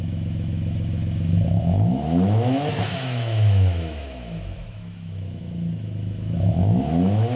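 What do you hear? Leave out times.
Suzuki Jimny JB64W's turbocharged three-cylinder engine running through a BLITZ NUR-SPEC Custom Edition stainless exhaust.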